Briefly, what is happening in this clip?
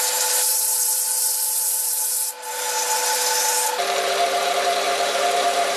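Wood lathe running, its motor giving steady tones under the scraping of a turning gouge cutting a spinning wooden spindle.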